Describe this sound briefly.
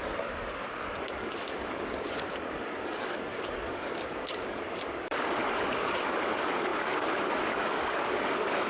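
Shallow river running over a stony bed, a steady rushing.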